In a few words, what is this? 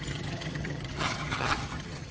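stroller wheels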